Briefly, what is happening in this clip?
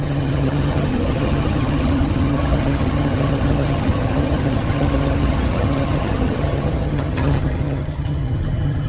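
Skid steer engine and hydraulics driving a Rockhound power rake attachment, heard from inside the cab.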